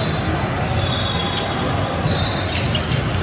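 Basketball game play: a basketball bouncing on the court, with several short, high sneaker squeaks and a few sharp clicks.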